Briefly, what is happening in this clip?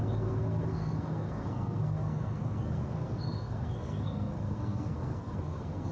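A low, steady rumble that slowly fades, with faint short high chirps scattered through it.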